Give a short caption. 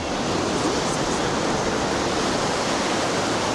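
Steady wash of sea surf breaking on a sandy beach, an even rushing noise that holds at one level throughout.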